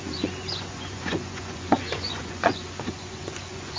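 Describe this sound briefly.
A few sharp knocks and clinks of fired bricks being handled and set down, with birds chirping faintly in the background over a steady low hum.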